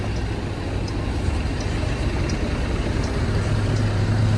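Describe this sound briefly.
A large motor vehicle passing on the street.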